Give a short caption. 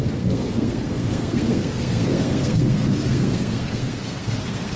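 Steady heavy rain with rolling thunder.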